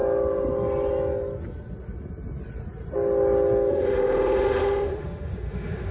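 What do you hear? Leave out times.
Air horn of a CN GE ES44AC diesel locomotive sounding long blasts for a grade crossing as its intermodal train approaches at speed, with the rumble of the train underneath.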